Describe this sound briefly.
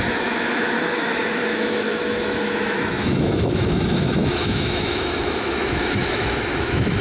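Rolls-Royce Trent 7000 turbofans of an Airbus A330neo taxiing: a steady jet whine over a broad rumble.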